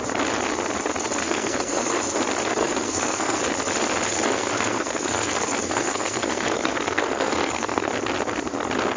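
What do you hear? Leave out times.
Steady wind rush over the microphone on a moving Suzuki GN125 motorcycle, with its single-cylinder engine and road noise underneath.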